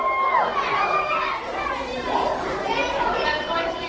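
Several children's voices talking and calling out over one another, loud and overlapping.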